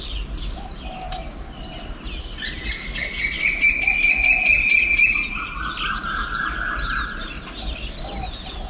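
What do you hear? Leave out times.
Garden birds calling around a bird table, with many short high chirps throughout.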